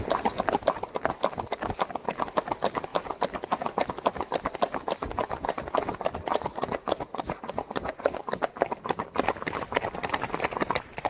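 Hoofbeats of a Tennessee Walking Horse mare: a quick, even run of closely spaced clip-clops.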